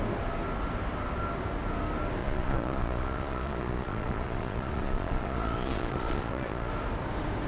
W 30th St, New York, NY, USA - Mega Construction Site 2
Until not too long ago, this part of Manhattan was a mega construction site
27 March, 14:32